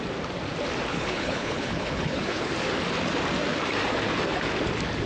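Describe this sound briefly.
Small sea waves lapping against a concrete jetty.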